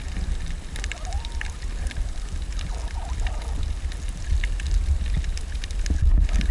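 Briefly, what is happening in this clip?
Muffled underwater ambience picked up by a submerged camera.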